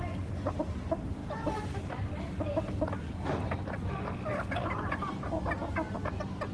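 A flock of chickens clucking, with many short calls coming one after another.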